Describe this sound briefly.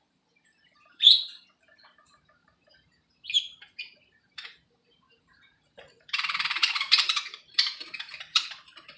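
Budgerigars chirping and chattering.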